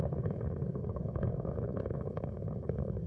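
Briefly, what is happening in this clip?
Space Shuttle Endeavour's solid rocket boosters and three main engines during ascent, a steady rumble with continual crackle. The main engines are throttled back to about 72% while the shuttle passes through the sound barrier.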